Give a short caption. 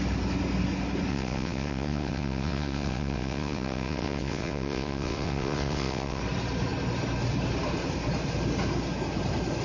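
Diesel engine of an APSRTC bus running steadily as it climbs the ghat road, heard from inside the bus along with road noise.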